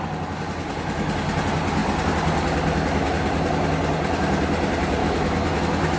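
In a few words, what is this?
motorcycle engine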